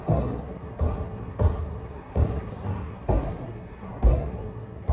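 Football being kept up with repeated kicks, a thud about once a second, each echoing in a large hall.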